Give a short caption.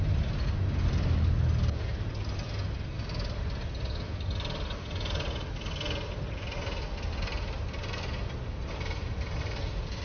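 Freight train moving past.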